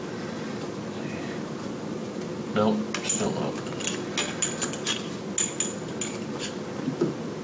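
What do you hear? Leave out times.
Small metal hand tools clicking and clinking against a mini lathe's steel motor mount and bolts as the motor is tensioned and tightened by hand: irregular sharp clicks.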